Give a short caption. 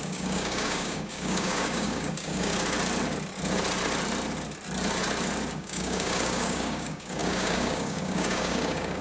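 Pullmax reciprocating metal-shaping machine running steadily and faintly with thumbnail shrinking dies, its ram working a sheet-metal panel to shrink the metal.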